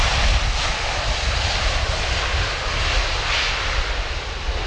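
Jet engines of an Airbus A320 (IAE V2500 turbofans) running with a steady roar as the airliner rolls down the runway after touchdown, swelling slightly a couple of times. A low rumble of wind on the microphone lies beneath.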